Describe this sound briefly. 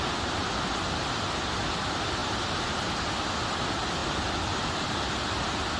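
Waterfall spilling down a steep rock face: a steady, unbroken rush of falling water.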